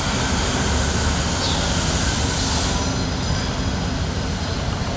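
Steady low rumble of passing vehicle traffic.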